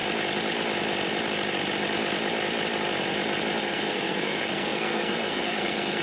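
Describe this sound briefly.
Two-stroke chainsaw running hard at high revs.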